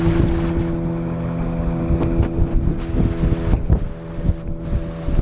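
Small boat's motor running at a steady speed, a constant engine hum, with wind buffeting the microphone.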